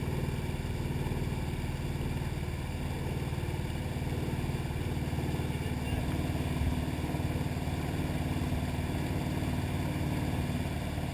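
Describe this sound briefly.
Towing wakeboard boat's engine running steadily at an even speed, mixed with water rushing and splashing in the wake.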